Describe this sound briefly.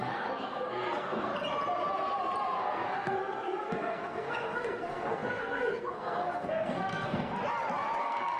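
A basketball being dribbled on a hardwood gym floor during live play, with many overlapping voices of players and spectators carrying through a large, reverberant gymnasium.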